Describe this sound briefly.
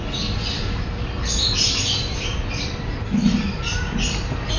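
Bristles of a small glue brush scratching over plywood in uneven strokes as wood glue is spread along the sled's runner strips.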